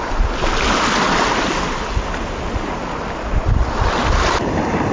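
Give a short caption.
Small waves breaking and washing up a pebble shore.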